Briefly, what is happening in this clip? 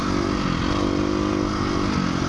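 Dirt bike engine running at high revs under load. The pitch dips and comes back up several times as the throttle is rolled off and on.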